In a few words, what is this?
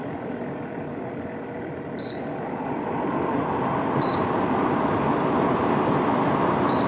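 air purifier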